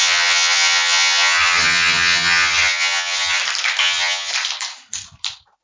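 Audience applauding: dense clapping that thins out and dies away about five seconds in. A brief low rumble sits under the clapping in the middle.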